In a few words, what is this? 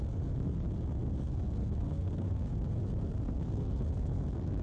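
graphics card fan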